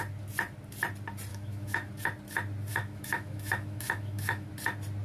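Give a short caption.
Cleaver slicing shallots thin on a wooden chopping board.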